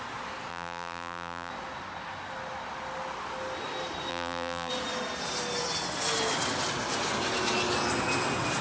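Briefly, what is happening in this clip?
Airliners flying low overhead.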